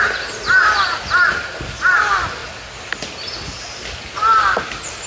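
A crow cawing: four caws in quick succession, about half a second apart, then after a pause one more.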